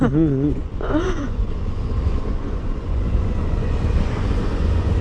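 Riding noise on a Suzuki V-Strom 1050XT: the V-twin engine running at a steady pace, with wind rushing over the microphone.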